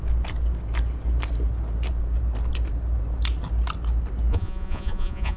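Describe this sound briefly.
Close-miked chewing of a mouthful of McDonald's beef snack wrap: a run of irregular wet mouth clicks and smacks.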